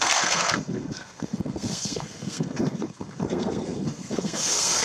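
Nylon fabric of a pop-up ice-fishing shelter rustling and swishing as its door flap is pulled open and pushed through, with a loud hissing rush just after the start and shorter swishes near two seconds and near the end, over scattered bumps and footfalls.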